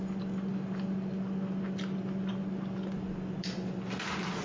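Soft chewing and mouth sounds of people eating grilled beef and lettuce wraps, with a few small clicks and a low steady hum underneath.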